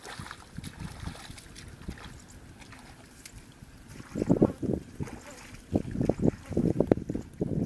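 Bare feet wading through shallow, muddy paddy water: quiet sloshing at first, then louder, irregular splashing steps from about halfway through.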